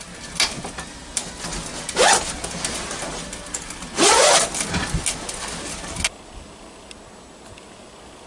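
Zipper on heavy blaze-orange hunting coveralls being pulled open as they are taken off: two rasping pulls about two seconds apart, the second longer and rising in pitch, among clicks and rustles of the clothing.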